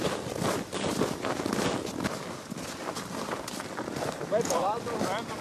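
Several people's boot footsteps on packed snow, an irregular run of steps, with indistinct voices speaking briefly, most clearly near the end.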